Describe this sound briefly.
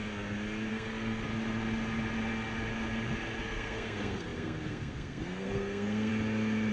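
Jet ski engine running at speed with a steady pitched hum and rushing spray.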